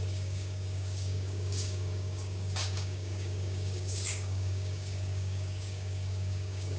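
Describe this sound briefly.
Potatoes being peeled by hand and dropped into a metal pot: about a dozen short clicks and clinks of knives and potatoes against the pot and plates, over a steady low hum.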